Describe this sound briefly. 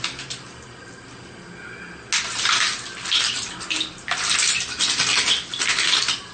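Common blackbird bathing in a shallow plastic tub of water: quick bursts of splashing as it dips and flicks its wings, in three spells with short pauses between.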